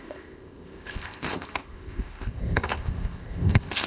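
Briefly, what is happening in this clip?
Sea water splashing and slapping around a kayak in short irregular bursts, about nine in all, over a steady low wind rumble on the microphone.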